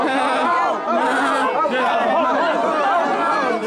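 A group of young people's voices talking and shouting over one another, excited and lively, close to the microphone.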